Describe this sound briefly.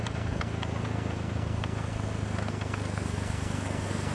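A road vehicle's engine running steadily with tyre and road noise while driving.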